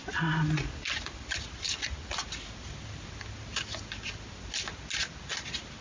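Tarot cards being shuffled and handled by hand: a faint, irregular scatter of light snaps and taps as the cards slide and strike each other.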